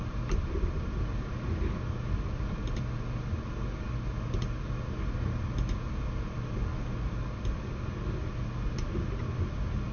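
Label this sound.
computer mouse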